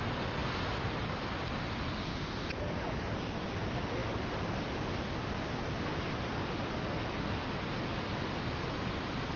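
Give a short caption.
Muddy floodwater churning through river rapids: a steady, loud rush of water.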